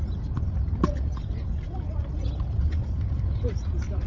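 Tennis ball struck by rackets and bouncing on a hard court: a few sharp knocks, the loudest about a second in, over a steady low rumble.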